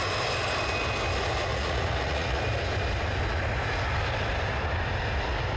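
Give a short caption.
Airbus A320-200's CFM56 turbofan engines at takeoff thrust on the takeoff roll.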